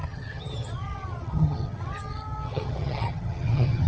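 Three short mewing calls, each rising and falling in pitch, about a second apart. A low steady hum comes in near the end.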